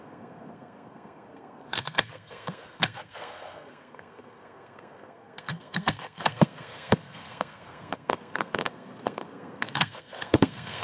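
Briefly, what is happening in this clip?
Aerial firework shells bursting with sharp bangs that come in quick volleys of several reports at a time, over a steady noisy haze between the volleys.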